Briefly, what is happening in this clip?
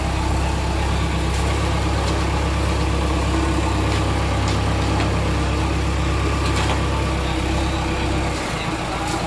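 Diesel engine of a JCB 3DX backhoe loader running under working load, its note shifting as the machine drives and moves the loader arm.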